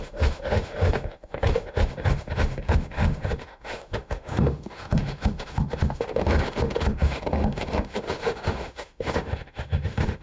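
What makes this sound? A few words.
shoe scrubbing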